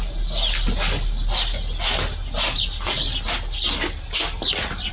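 Birds chirping: many short, high, falling chirps scattered throughout, with a few sharp knocks among them.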